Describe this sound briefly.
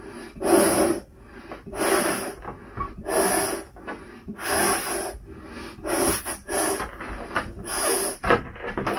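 Breaths blown by mouth into a 14-inch Tuftex latex balloon, with the gasps of breath taken between them.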